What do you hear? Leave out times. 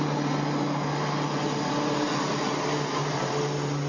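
Propeller engines of low-flying twin-engine amphibious water-bomber planes droning steadily as they skim the water to scoop, over a steady hiss.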